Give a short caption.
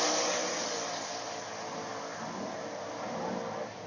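Boosted drag-race car engines at the starting line: idling.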